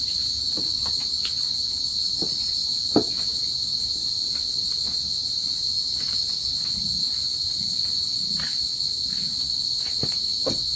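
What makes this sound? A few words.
insects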